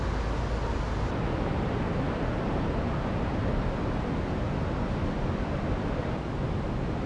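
Rushing mountain stream: a loud, steady rush of white water over rocks. The sound shifts slightly about one and a half seconds in, at a cut to another spot along the stream.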